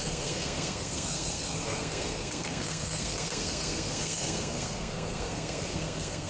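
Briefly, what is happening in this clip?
Metal clicks and taps of an open-ended wrench on the steel bolts and slotted adjustment plate of a tray denester.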